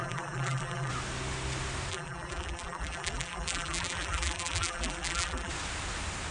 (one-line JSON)
{"title": "Warren Landing Rd, Garrison, NY, USA - Wind, Reeds and Birds", "date": "2020-09-19 17:50:00", "description": "Constitution Marsh Audubon Center and Sanctuary.\nSound of reeds, wind, and birds.\nZoom h6", "latitude": "41.40", "longitude": "-73.94", "altitude": "2", "timezone": "America/New_York"}